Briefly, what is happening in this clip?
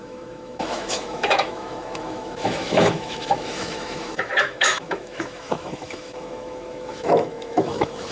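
Handling and adjusting a CNC rotary axis attachment: scattered knocks and clicks of its metal and wood parts as a clamping knob is turned and the stock is worked, some in quick pairs. Under them runs a steady hum.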